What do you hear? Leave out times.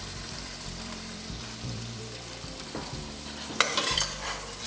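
Steady sizzling hiss of turkey pot pie filling cooking in a pot on a lit gas burner. Several short clatters and rustles break through it as the chunky filling of potatoes, carrots and turkey is pressed into pie crusts by a gloved hand.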